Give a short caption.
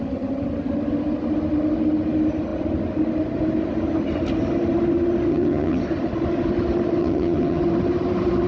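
Electric locomotive hauling passenger coaches rolls past along a station platform.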